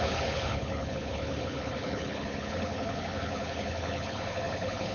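A 2020 Chevrolet Silverado's 4.3-litre V6 idling steadily just after being started, a little louder in the first second before settling.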